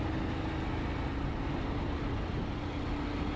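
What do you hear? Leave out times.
A vehicle driving on a paved road.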